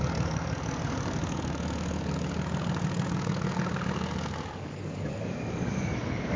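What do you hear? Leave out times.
A diesel locomotive-hauled train passing. The locomotive's engine rumbles.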